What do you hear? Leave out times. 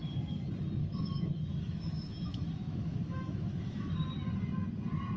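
Crowd of motorcycles running close around a car in slow traffic, heard from inside the car: a steady low engine rumble, with scattered short high-pitched toots over it.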